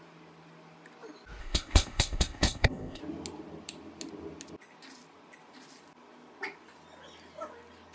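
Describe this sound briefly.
Kitchen knife chopping on a wooden cutting board.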